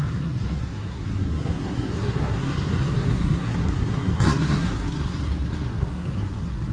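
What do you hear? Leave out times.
Many motorcycles riding past in a long procession, their engines rising and falling in pitch as riders throttle through a roundabout.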